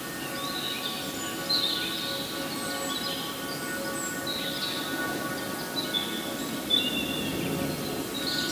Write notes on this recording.
Recorded before the C19 Lockdown, in B-Format ambisonic on a Twirling720 mic with Android phone, interior of Rochester Cathedral during the exhibition Museum of the Moon